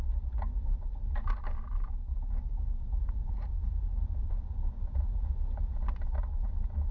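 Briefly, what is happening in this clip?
Car driving at road speed, heard from inside the cabin: a steady low rumble of road and engine noise, with scattered light ticks.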